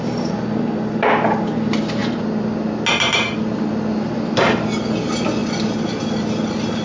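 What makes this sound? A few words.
pepper grinder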